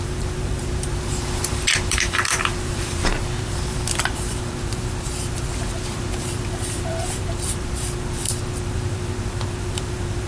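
A few light clicks and taps from plastic makeup containers and a lipstick tube being handled over glass dishes: a quick cluster about one and a half to two and a half seconds in, then sparser, fainter ones. A faint steady hum underneath.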